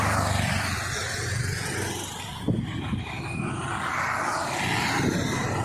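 A motorcycle engine passing close by on a road, loudest at the start and then easing off, over steady outdoor traffic noise. There is a single knock about two and a half seconds in.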